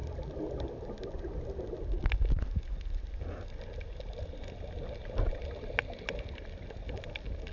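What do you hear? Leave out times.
Underwater water noise picked up by the camera's microphone: a muffled, low rumble with gurgling and scattered small clicks, and a few brief louder swells.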